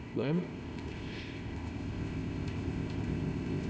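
A man's brief spoken "Né?", then a steady low rumble and hum of room background noise that slowly grows a little louder.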